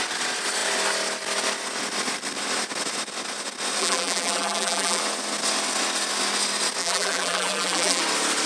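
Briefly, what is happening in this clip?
1985 Oldsmobile Cutlass 442 doing a one-wheel burnout.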